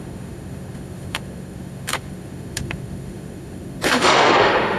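Henry single-shot 12-gauge break-action shotgun being reloaded: a few sharp metallic clicks as the action is worked, then about four seconds in a single loud shot whose echo fades away.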